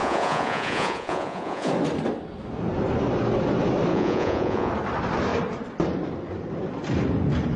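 Die-cast toy monster trucks rolling fast down a plastic orange racing track, a steady rolling noise with a sharp clack about a second in and another near six seconds.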